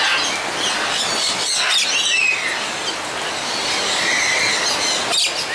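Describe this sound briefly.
Parrots and cockatoos in an aviary calling.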